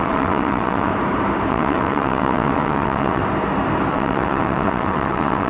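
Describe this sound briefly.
Mack six-cylinder diesel engine of a 1977 Mack RS600L crane truck running steadily.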